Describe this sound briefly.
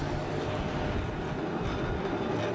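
Blackpool double-deck tram running past on street track: a steady rumble of its wheels on the rails.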